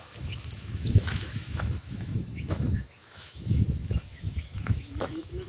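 Footsteps on dry, leaf-strewn ground, soft irregular thuds about once a second, with a faint steady high-pitched hum underneath.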